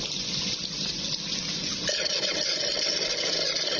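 Submersible pond pump driving a homemade venturi underwater: a steady rushing churn of water and drawn-in air bubbles, with a low pump hum beneath.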